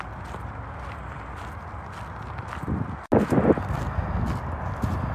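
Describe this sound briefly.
Footsteps crunching on a gravel path, with a quick run of small clicks and scuffs.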